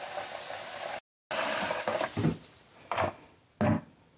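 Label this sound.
water tap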